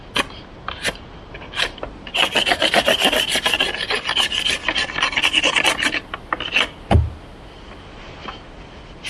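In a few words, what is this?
knife carving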